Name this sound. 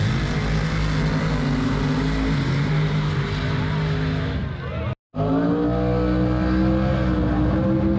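race car engine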